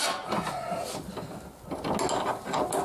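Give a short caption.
Ratchet wrench clicking in repeated short bursts as the rear axle's mounting bolt is unscrewed.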